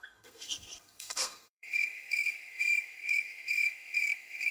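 Crickets chirping: a steady high trill that pulses about twice a second, starting abruptly about two seconds in. Before it there is soft rustling with a couple of clicks.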